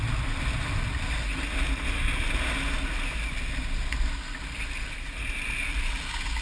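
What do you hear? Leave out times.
Wind buffeting the action camera's microphone with the hiss and scrape of edges sliding over packed, groomed snow. The scraping swells and fades with the turns.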